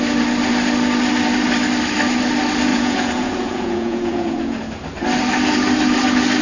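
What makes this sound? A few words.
steam whistle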